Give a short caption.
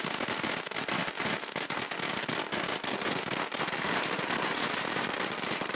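Strings of firecrackers going off nonstop on the road: a dense, rapid rattle of sharp bangs that never lets up.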